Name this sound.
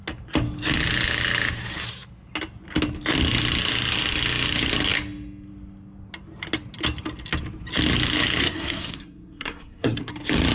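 impact wrench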